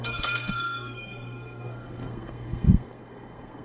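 Altar bell rung at the consecration of the host, a bright ring of several high tones that dies away over about two seconds. A steady low hum runs underneath, and there is a knock near the end.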